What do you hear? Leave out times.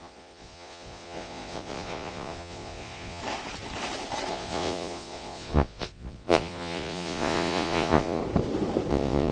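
Snowboard sliding and scraping over groomed snow, with wind rushing over the microphone.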